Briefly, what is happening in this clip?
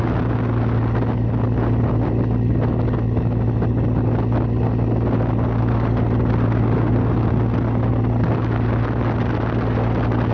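Fishing boat's inboard engine running at a steady hum, over a rushing noise of water along the hull.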